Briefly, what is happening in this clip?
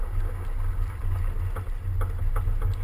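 A BMW 335d driving over packed snow, heard through a microphone on the outside of the car: heavy wind rumble on the microphone with road and tyre noise and scattered crackles from the snow.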